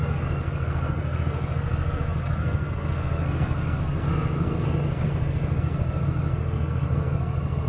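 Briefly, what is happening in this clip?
Mack R Series truck's Mack diesel engine pulling steadily at cruising speed, heard from inside the cab as a low drone with road noise.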